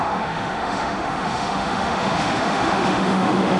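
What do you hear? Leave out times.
Heavy trucks passing one after another on a wet road.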